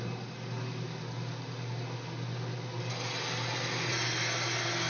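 Horizontal metal-cutting bandsaw running, its blade sawing through a metal pipe at an angle for a saddle cut. A steady motor hum sits under the rasp of the blade, which grows louder about three seconds in.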